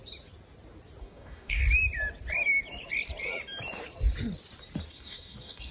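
A bird singing short whistled phrases, loudest about two seconds in, with fainter chirps later, over outdoor ambience broken by a few low thumps.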